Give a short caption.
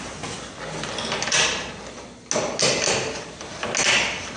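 Plywood jig being handled on a miter saw's plywood extension wing.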